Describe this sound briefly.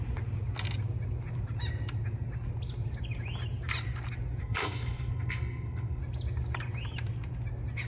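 Action of a Savage-made Springfield 745B long-recoil semi-automatic shotgun being worked by hand to test whether it cycles.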